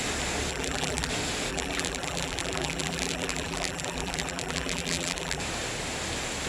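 Steady hiss of falling rain with a low rumble underneath.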